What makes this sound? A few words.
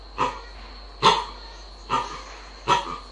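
monkey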